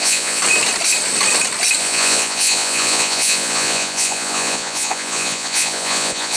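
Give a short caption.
MB-12/22 medium-speed paper cup forming machine running.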